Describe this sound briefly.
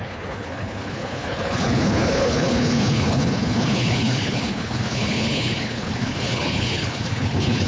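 ÖBB class 1116 Taurus electric locomotive passing at speed with a train of passenger coaches.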